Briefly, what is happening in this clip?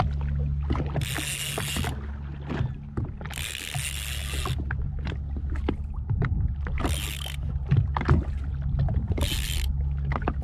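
Jet ski engine idling with a steady low hum, under repeated short hissing bursts of water splashing against the hull.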